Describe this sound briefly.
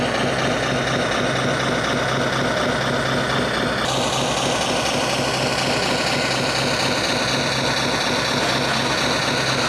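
Large RC Caterpillar dump truck's engine sound idling steadily.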